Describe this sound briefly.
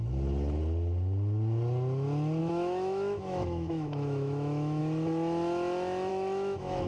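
Honda Civic EF sedan's four-cylinder engine heard from inside the car.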